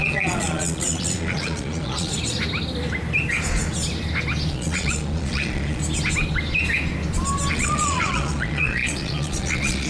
loading... - Jerusalem Botanical Gardens
Birds and frogs at the Jerusalem Botanical Gardens
מחוז ירושלים, ישראל, 30 April, 12:53